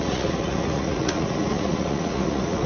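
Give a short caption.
Busy street noise at a roadside food stall: steady traffic and background voices, with vehicle horns honking several times.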